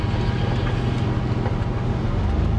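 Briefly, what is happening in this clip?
Car engine and road noise heard from inside a car driving slowly along a town street: a steady low rumble.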